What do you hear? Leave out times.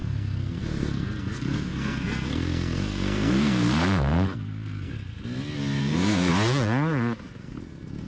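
An enduro motorcycle engine revving hard and backing off again and again. Its pitch climbs as it accelerates and drops sharply each time the throttle closes, several times over.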